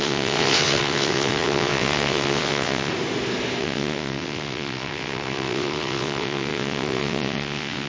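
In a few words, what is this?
race car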